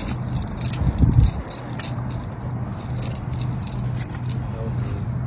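Keys jingling with small metallic clicks over a steady low vehicle hum. A couple of low thumps come in the first second and a half.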